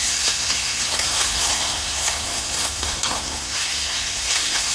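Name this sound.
frying food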